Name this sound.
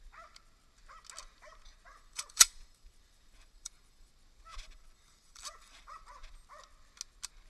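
dog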